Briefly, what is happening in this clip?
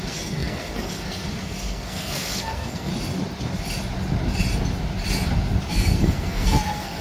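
Freight train of bauxite gondola wagons rolling past close by: a steady low rumble of steel wheels on rail.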